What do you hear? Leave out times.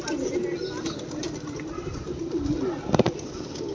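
A large flock of domestic pigeons cooing continuously, with wings flapping at times.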